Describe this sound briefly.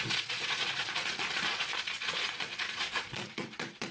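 A cookie's plastic wrapper being handled and crinkled open.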